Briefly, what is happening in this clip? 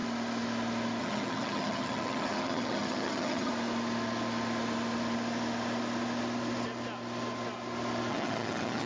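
John Deere 9520T track tractor's diesel engine running under steady load, pulling a sled down the track. It holds a constant drone, with a fainter high whine slowly rising in pitch.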